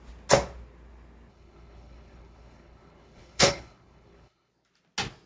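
Two Caliburn Matrix 95% tungsten steel-tip darts thudding into a bristle dartboard about three seconds apart, each a single sharp hit. They land in the treble 20 beside a dart already there. Near the end, after a sudden drop to silence, a shorter sharp click follows.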